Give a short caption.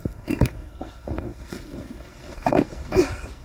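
A few scattered sharp knocks and clicks.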